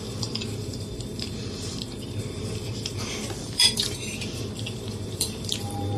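A fork clinking against a ceramic bowl while eating: small light clinks, with one sharper clink about three and a half seconds in and another near the end.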